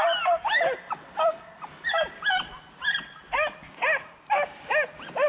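Beagles baying on a rabbit's scent: a run of short yelping cries, each rising and falling in pitch, about two a second, from more than one dog.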